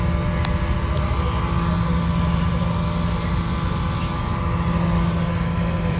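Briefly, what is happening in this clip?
Steady machine drone: a low rumble with a constant hum, and a few faint clicks scattered through it.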